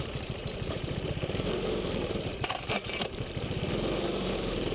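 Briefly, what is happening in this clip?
Small engine of a kids' Chinese-made ATV running steadily while riding along a dirt trail.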